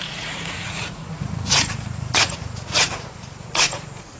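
Taro stalks being cut by hand against a boti, a fixed upright curved blade: a short rustling scrape, then four crisp slicing cuts about two-thirds of a second apart.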